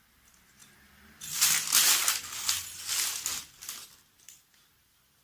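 Baking paper crinkling and rustling as it is handled, starting about one and a half seconds in and lasting a couple of seconds.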